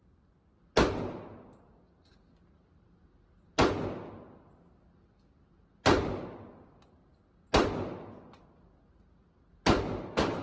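Glock pistol fired in slow, deliberate single shots, six in all, the last two about half a second apart, with another shot right at the end. Each report rings on for about a second off the walls of an indoor range.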